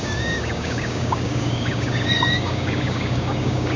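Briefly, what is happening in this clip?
Geese and ducks calling in short, high calls, scattered over a steady low hum.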